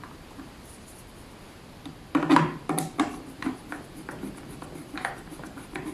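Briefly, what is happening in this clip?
Plastic parts of a Dyson V10 cordless vacuum being handled and fitted back together by hand: irregular clicks, knocks and scrapes as the battery pack is seated on the motor body.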